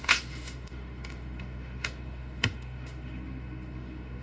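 Plastic wrapping handled and pulled off a body-lotion pump bottle, with a sharp click near the start and two more clicks around the middle as the bottle and its pump top are handled. A steady low hum runs underneath.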